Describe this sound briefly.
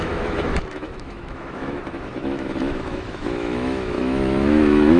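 Two-stroke Kawasaki KX 250 motocross engine being ridden hard, its pitch rising and falling over and over as the throttle opens and closes, with the KDX 250 enduro bike ahead also running.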